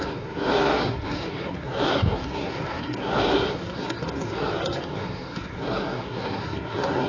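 A tired cyclist's heavy breathing while pedalling, one loud breath about every second and a quarter. A single low thump a little before two and a half seconds in.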